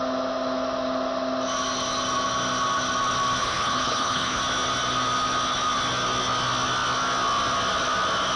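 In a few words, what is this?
multi-blade saw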